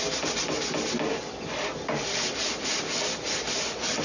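Pan being scrubbed by hand, quick back-and-forth scouring strokes several times a second to work burnt-on crust off, with a few brief knocks.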